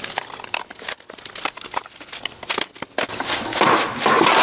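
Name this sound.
scraping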